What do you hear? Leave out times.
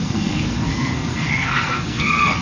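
Short, high-pitched animal calls, a few scattered across the stretch, over low background noise.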